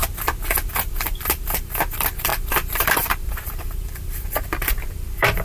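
Tarot deck being shuffled by hand: a quick, even run of card clicks, about five a second, thinning out in the last seconds, with two sharper snaps near the end.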